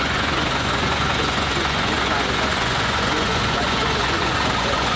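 Mitsubishi Fuso 4WD minibus engine running steadily at low speed close by, as the bus moves slowly past.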